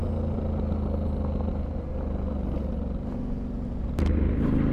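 Yamaha Ténéré 700's parallel-twin engine running steadily while riding, with wind and road noise. A single sharp knock comes a little past four seconds in.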